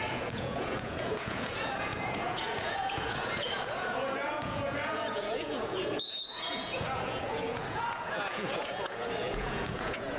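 A basketball bouncing on a hardwood gym court amid spectators' voices and chatter echoing in a large hall, with a brief high steady tone about six seconds in.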